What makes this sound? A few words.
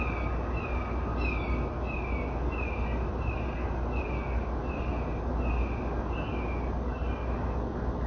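bird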